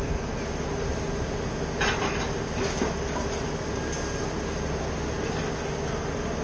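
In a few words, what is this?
machinery engine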